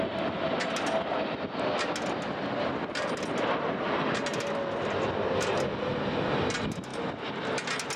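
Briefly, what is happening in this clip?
Jet airliner on final approach passing low overhead.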